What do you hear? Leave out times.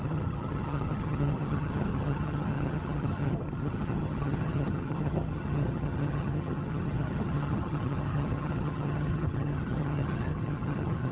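Steady wind rush on the microphone and road and engine noise from a vehicle moving along a highway.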